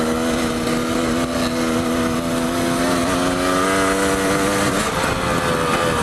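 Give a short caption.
Dirt bike engine running under way on a rough trail.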